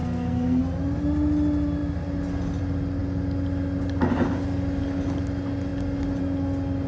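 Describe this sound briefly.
Bus engine and drivetrain: a steady low hum under a whine that slowly falls in pitch, breaks off.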